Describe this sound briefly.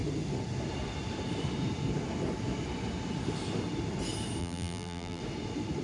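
Korail stainless-steel commuter electric train passing close by, its wheels rumbling continuously over the rails.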